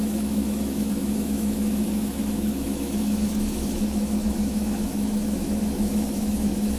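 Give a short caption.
A small motor running with a steady, unchanging hum.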